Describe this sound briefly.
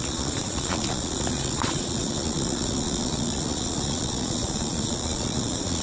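Steady high-pitched chorus of insects trilling.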